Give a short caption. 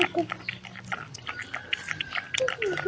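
A puppy lapping milk from a shallow plastic lid.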